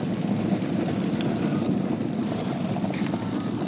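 Hard plastic wagon wheels rolling fast over asphalt behind a towing bicycle: a steady, even rumble.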